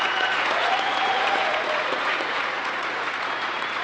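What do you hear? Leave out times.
Audience applauding, with a few shrill cheers or whistles over the clapping.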